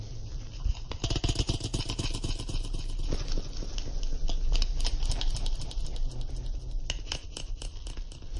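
Close handling noise: dense, irregular scraping and rattling clicks from about a second in, over a steady low rumble.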